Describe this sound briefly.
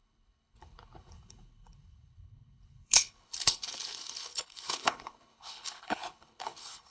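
Packaging being handled and opened.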